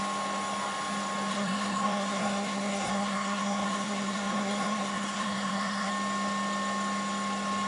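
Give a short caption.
Felder bandsaw with a 1¼-inch logging blade ripping a blue cedar log.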